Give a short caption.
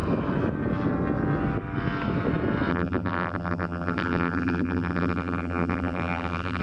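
Large radio-controlled Extra 260 model aeroplane flying on its ZDZ 180 twin-cylinder two-stroke petrol engine, a steady propeller drone.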